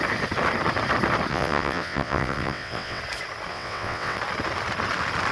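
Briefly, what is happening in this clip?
Express train running on the track, heard from aboard.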